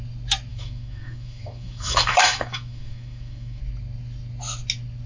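Small handling sounds of hand tools at a rod-wrapping bench: a light click, then one louder short scrape or clatter about halfway through, then a couple of small ticks, over a steady low hum.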